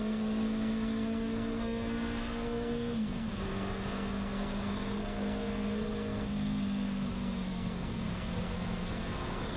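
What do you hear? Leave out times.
Renault 5 Turbo 2's turbocharged four-cylinder engine heard from inside the cockpit on a racing lap.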